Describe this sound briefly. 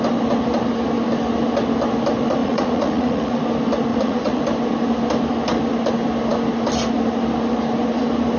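Against a steady hum, light clicks and taps come in a quick run.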